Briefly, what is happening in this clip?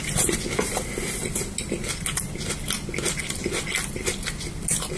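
A person chewing fried meat pastries.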